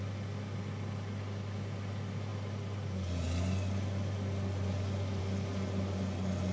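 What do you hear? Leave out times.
Bulldozer's diesel engine running steadily under load as the blade pushes a pile of earth.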